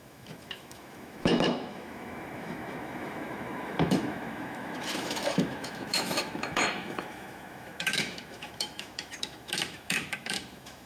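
Scissor pipe bender and a metal straightedge being handled on a wooden workbench: a series of sharp metal knocks and clinks, the loudest about one and a half seconds in.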